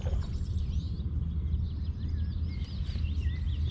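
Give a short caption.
Small birds chirping and trilling on and off over a steady low outdoor rumble.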